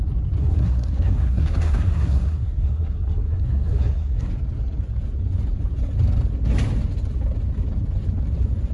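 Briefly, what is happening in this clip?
Steady low rumble of a vehicle on the move, heard from inside the cabin: engine and tyre noise, with a few brief knocks from bumps.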